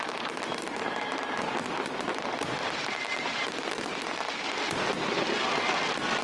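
Fireworks display: aerial shells bursting and crackling in a dense, unbroken run of sharp cracks and pops, many each second.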